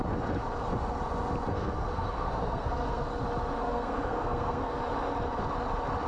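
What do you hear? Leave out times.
Electric motorbike on the move: the electric motor and chain drive give a steady whine at a few pitches that shift slowly with speed, over loud continuous wind and road noise.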